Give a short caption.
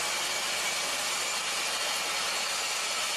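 Automatic clothes peg assembly machine running: its vibratory bowl feeders hum, under a steady, dense, hiss-like machine noise.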